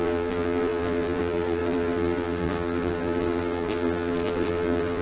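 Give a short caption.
Steady background hiss and hum with one constant tone, with a dozen or so faint, irregular computer-mouse clicks as spline handles are picked and dragged.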